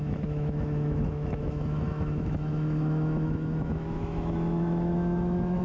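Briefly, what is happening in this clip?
Yamaha R6 inline-four engine running under way.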